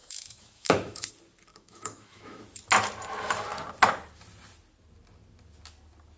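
Metal clicks and clatter as a bearing puller is handled on the shaft of a small electric motor armature: a few sharp clicks, then a dense clattering stretch ending in one sharp knock about halfway through. After that only a faint low hum remains.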